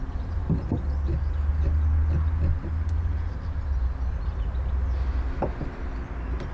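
Wooden battens knocked against each other and against plywood as they are set in place: two knocks about half a second in and another about five and a half seconds in, over a low steady rumble.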